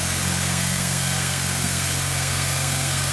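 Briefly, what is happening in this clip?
Tractor-towed street sweeper working along the kerb: the engine and sweeper machinery run with a steady low drone, over an even hiss from the rotating side brush scrubbing the asphalt. It eases off slightly as the machine moves away.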